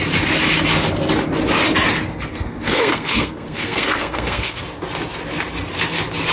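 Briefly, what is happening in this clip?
Irregular rustling and rubbing handling noise, in uneven scrapes and brushes.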